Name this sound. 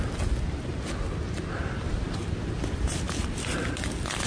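mesh net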